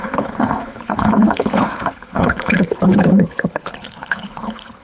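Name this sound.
water splashing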